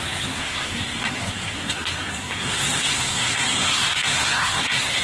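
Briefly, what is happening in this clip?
Rolled taro-leaf slices coated in gram flour sizzling in oil on a hot iron griddle as they are laid down one by one to shallow-fry, a steady hiss with scattered crackles and pops.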